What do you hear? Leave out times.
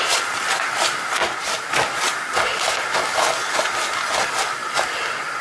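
Crumpled paper towel dabbed and rubbed over a wet painted paper page to blot it dry.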